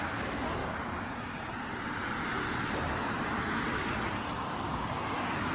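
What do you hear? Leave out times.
Road traffic: a car driving past on the road alongside.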